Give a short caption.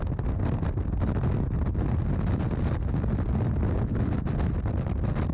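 Wind buffeting the microphone of a motorcycle at highway speed: a loud, steady rush, heaviest in the deep rumble and fluttering rapidly.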